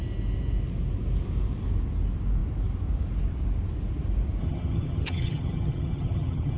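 Wind buffeting the microphone, a steady low rumble, with one sharp click about five seconds in.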